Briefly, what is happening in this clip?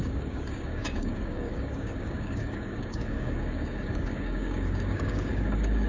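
Car engine and road noise heard from inside the cabin while driving at low speed: a steady low rumble that swells and eases with the engine.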